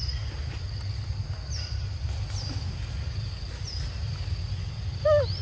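Forest ambience: a steady high insect drone with short, high, downward-sliding bird chirps repeating about once a second over a low rumble. Near the end comes a short, louder animal call that wavers in pitch and then sweeps upward.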